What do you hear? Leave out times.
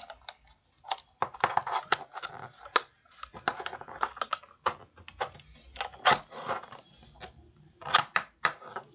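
Irregular clicks and crinkles of a cut-off plastic bottle neck and a rubber balloon being handled close up, as the balloon is stretched over the bottle's cut rim, with clusters of quick clicks now and then.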